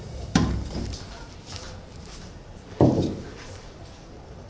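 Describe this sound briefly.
Kitchen clatter of dishes and cutlery: a handful of separate clinks and knocks, with a low room background between them.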